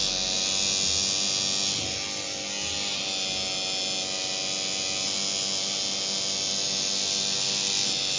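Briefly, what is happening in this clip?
Electric tattoo machine buzzing steadily as its needle lines the skin.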